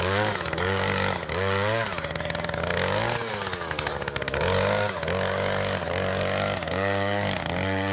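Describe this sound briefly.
Oshima 2PS earth auger's 54 cc two-stroke engine running under load while drilling into sandy soil.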